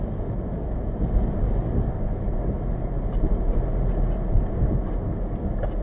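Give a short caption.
A car driving on wet pavement, heard from inside the cabin through a dashcam microphone: a steady rumble of road and tyre noise with a light hiss.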